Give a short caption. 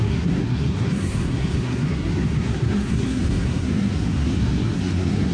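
Freight train cars rolling past: a steady low rumble of steel wheels on the rails.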